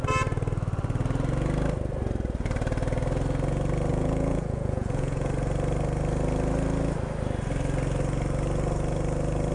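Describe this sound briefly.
Royal Enfield Classic 350's single-cylinder engine thumping through its exhaust while riding. Its pitch rises as it pulls and drops off several times, as at gear changes.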